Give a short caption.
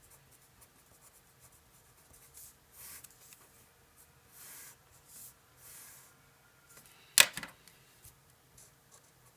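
Felt-tip pens scratching faintly on paper in short strokes while a diagram is drawn.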